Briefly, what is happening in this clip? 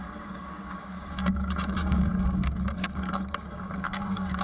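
Road bike with 700c wheels and no suspension rolling along a dirt path with a steady hum.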